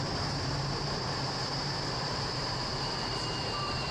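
Indoor vertical wind tunnel in operation: a steady rush of air from the tunnel's fans, with a high whine running through it and a fainter second whine joining about three seconds in.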